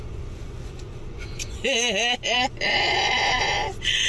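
A woman laughing, starting about two seconds in: a short wavering giggle, then a breathy, drawn-out laugh, over the low hum of a car cabin.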